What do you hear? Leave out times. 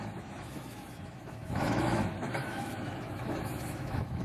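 1999 Mack CL713 logging truck's diesel engine running as the loaded-axle rig drives slowly across a gravel yard.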